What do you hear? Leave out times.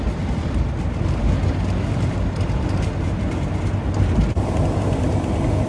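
Van driving at highway speed, heard from inside the cab.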